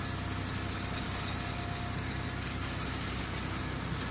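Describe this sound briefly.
Small rack-rail monorail car's drive unit running steadily as the car travels along its steel rail: a constant low hum with a few steady tones.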